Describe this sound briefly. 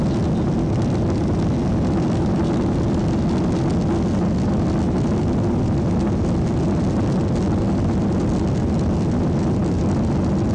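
Cabin noise of a Japan Airlines Boeing 737-800 climbing out just after takeoff: its CFM56 jet engines under climb power and the rush of air past the fuselage. The noise is loud and steady throughout and deepest in the low range.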